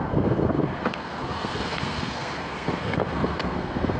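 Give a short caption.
Street traffic at an intersection, cars driving past, with wind rumbling on the microphone and a few scattered sharp clicks.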